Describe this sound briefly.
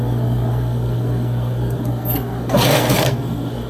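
Sewing machine stitching in short runs.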